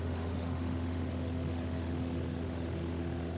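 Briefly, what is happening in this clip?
Steady drone of a light propeller plane's engine and propeller in cruise, heard from inside the cabin, with a constant low hum under a wash of noise.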